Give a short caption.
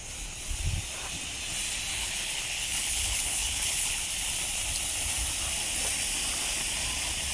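Ground fountain firework (Supreme Fireworks Trolls Tulip flower pot) spraying sparks with a steady hiss.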